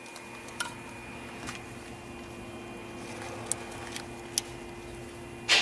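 Small plastic clicks as a wiring connector is handled at the ignition lock cylinder, then one louder short snap near the end as the connector is pushed on, over a steady low hum.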